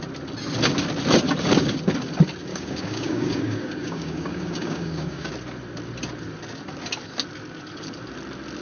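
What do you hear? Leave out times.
Land Rover Defender engine running as the vehicle crawls off-road, the revs rising and falling with the throttle.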